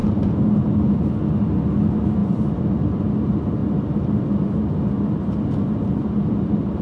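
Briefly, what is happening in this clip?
Car driving at steady speed: continuous engine and tyre noise with a steady low drone.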